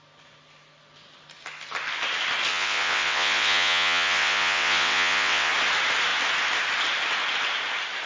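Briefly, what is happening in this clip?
Audience applause.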